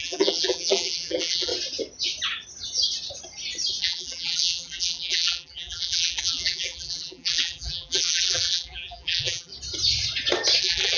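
Small birds chirping repeatedly in the background, many short high chirps, faint under the quiet of the room.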